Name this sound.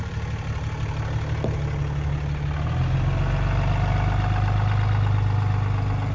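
truck engine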